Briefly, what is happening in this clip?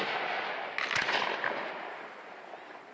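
Aerial firework shells bursting.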